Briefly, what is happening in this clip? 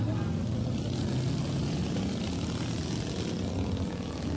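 Several people talking indistinctly at once over a steady low hum.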